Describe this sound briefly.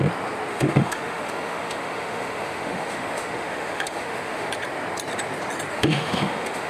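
Eating by hand.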